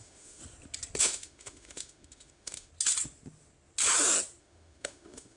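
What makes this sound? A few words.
packing tape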